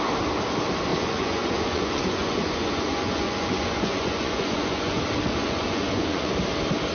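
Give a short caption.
Mumbai suburban local train running along the track, heard from aboard the moving coach: a loud, steady rumble and rattle of wheels on rails.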